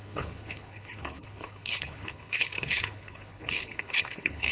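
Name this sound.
ratchet wrench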